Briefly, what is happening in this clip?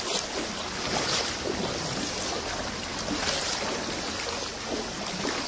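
Muddy floodwater rushing fast and churning through a flooded street in a steady rush of water.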